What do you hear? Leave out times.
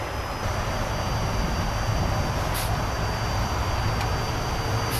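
Steady low rumble of heavy diesel trucks running amid freeway traffic noise.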